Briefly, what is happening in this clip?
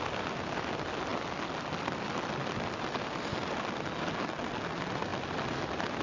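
Heavy rain falling, a steady hiss.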